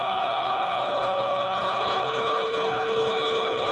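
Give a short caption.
Wordless unaccompanied group singing.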